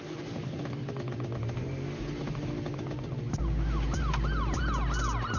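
Trap beat playing with no vocals. About three and a half seconds in, a heavy deep bass and ticking hi-hats drop in under a fast, repeating yelping siren sound, about four wails a second.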